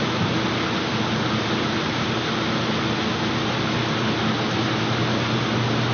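Steady rush of water circulating through rows of plumbed aquarium holding tanks, with a low steady pump hum underneath.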